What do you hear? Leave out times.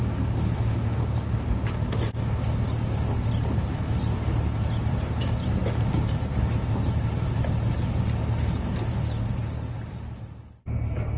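Steady outdoor background noise with a constant low hum and faint distant voices.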